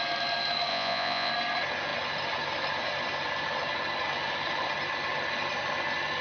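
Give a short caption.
Belt-driven wood thickness planer running, powered by a small engine: a steady mechanical drone with high, even whining tones from the spinning cutter head and drive.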